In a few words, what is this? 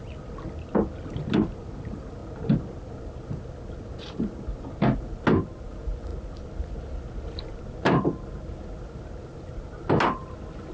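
anchor chain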